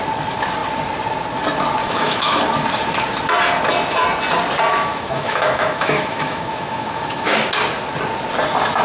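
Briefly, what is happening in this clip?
Small metal fittings clicking and scraping as a pressure valve is screwed by hand onto an air compressor tank's fitting, with rubber air hose shifting.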